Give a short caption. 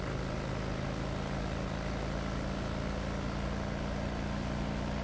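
2009 Harley-Davidson Crossbones' air-cooled V-twin running steadily at cruising speed.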